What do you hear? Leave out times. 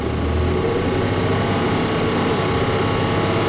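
A 2011 Orion VII CNG transit bus with a Cummins Westport ISL G engine and Allison B400R transmission: a few brief air hisses.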